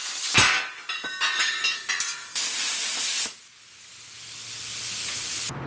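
Plasma cutter cutting through metal plate: a loud hiss with crackle that breaks off briefly under a second in and stops about three and a half seconds in. A quieter hiss follows, swelling until it cuts off shortly before the end.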